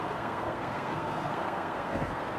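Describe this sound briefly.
Steady background din of a crowded convention hall: an even noise with no distinct events.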